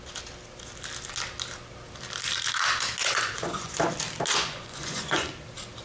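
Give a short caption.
Plastic film being peeled off a cured carbon fiber layup by hand, crinkling and crackling in irregular bursts.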